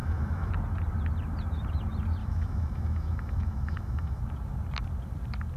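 Steady low rumble of a car's engine and tyres heard from inside the cabin while driving, with an occasional faint click.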